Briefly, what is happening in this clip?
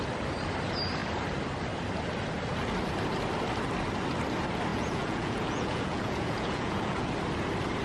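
Steady rushing of a swollen river in flood.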